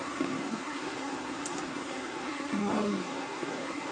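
Steady hum and fan whir of running equipment, with a light click partway through and a brief murmured voice sound about three seconds in.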